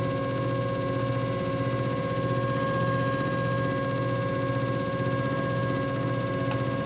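JFJ Easy Pro disc repair machine running through its cycle: a steady motor hum with a constant whine over it and a slow, even pulse underneath. Two faint ticks come near the end.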